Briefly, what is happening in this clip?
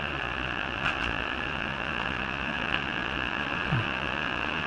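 Steady rushing of a mountain stream, an even wash of water noise with a couple of faint ticks.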